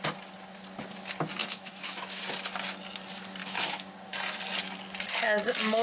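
Plastic packaging crinkling and rustling as toys are handled and pulled out of a box, with scattered light clicks and knocks.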